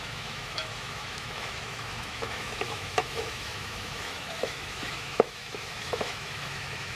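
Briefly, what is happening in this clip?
Fish pieces frying in sauce in a pan.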